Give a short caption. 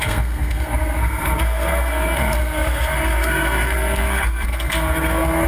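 Opel Corsa B rally car's engine revving hard inside the cabin, its pitch rising and falling as the driver works up and down through the gears, over a heavy low rumble of road noise.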